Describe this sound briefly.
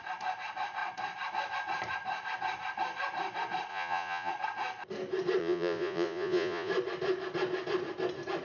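Coping saw cutting a curved shape in a poplar board by hand.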